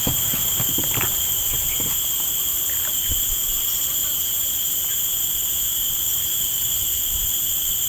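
Steady chorus of insects in the forest, a continuous high buzz at several pitches that holds unchanged throughout.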